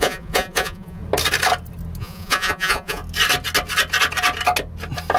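Screwdriver jabbing and scraping at rusted sheet steel in a Mazda MX-5's rear wheel arch: an irregular run of sharp metallic taps and scrapes in quick clusters. It is probing the corroded panel for rot, where the rust has already gone through to a hole.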